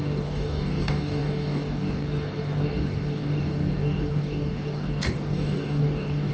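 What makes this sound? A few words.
plastic bag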